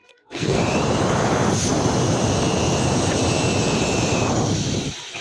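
Electric drill with a keyed chuck running as it bores small holes through a thin plastic bottle. It starts suddenly a little under half a second in, runs steadily with a high whine, drops off briefly near the end and speeds straight back up.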